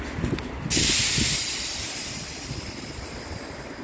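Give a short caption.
Standing LEW MXA suburban electric train.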